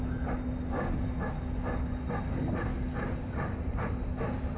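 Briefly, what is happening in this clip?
Ww class 4-6-4T steam tank locomotive working a train, its exhaust chuffing in a quick, even beat with steam hiss. A steady engine hum runs underneath.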